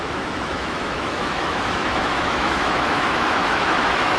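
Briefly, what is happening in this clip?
Loud rushing roar of a large explosion and fireball.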